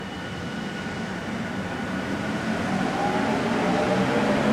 Soundscapes > Urban
CDMX metro
a metro tren arrives and leave in Mexico city station
field-recording, metro, mexico